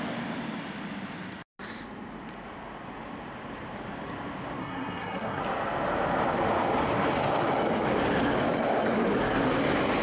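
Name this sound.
train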